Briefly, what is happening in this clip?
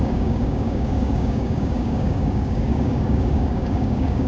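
Steady low rumble of tyre, road and engine noise inside a vehicle's cabin while driving at motorway speed, with a faint constant hum and no distinct events.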